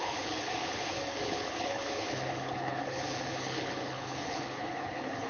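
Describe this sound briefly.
Ladle spreading dosa batter in circles on a hot griddle: a steady sizzling hiss with the scraping rub of the ladle over the pan.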